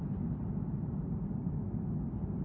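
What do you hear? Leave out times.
Airliner cabin noise at cruise altitude: a steady low rumble of the jet engines and the airflow over the fuselage, heard from a window seat over the wing.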